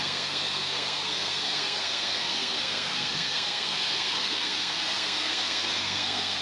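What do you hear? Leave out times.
Touchless car wash's high-pressure water jets spraying a car, a loud steady hiss.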